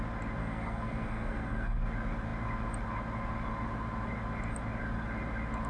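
Steady low electrical hum with hiss, with a brief low thump about one and a half seconds in and a few faint clicks.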